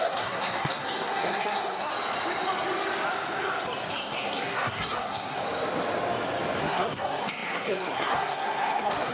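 Basketball gym din during play: basketballs bouncing on a hardwood court amid the chatter of many players and spectators, echoing through a large hall.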